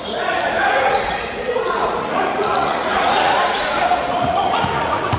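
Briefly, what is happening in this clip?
Indoor basketball game in a large gym: many overlapping voices of players and spectators calling out, mixed with a basketball bouncing on the hardwood court.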